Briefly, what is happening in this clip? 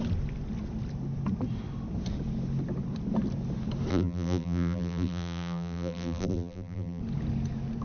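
Jet ski engine running steadily at low speed, a low hum with scattered clicks and knocks over it.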